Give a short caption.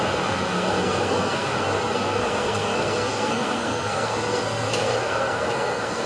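Electric multiple-unit passenger train running by: steady noise of wheels on rail at a constant level, with no horn and no sharp knocks.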